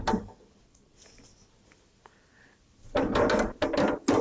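Drill head of a radial drilling machine pushed by hand along its radial arm, cast-iron parts scraping and clunking. There is a loud clunk at the start, then a quiet stretch, then a run of sharp knocks from about three seconds in.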